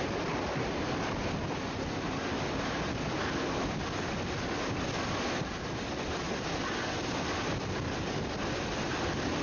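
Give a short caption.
Steam-hauled passenger train running at night, heard from on board as a steady, loud noise of the train underway.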